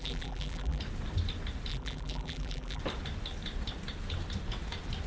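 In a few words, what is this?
rain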